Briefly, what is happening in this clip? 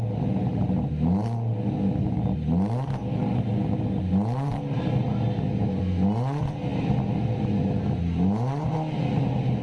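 Hyundai Reina's four-cylinder petrol engine revved repeatedly through an HKS black titanium can muffler.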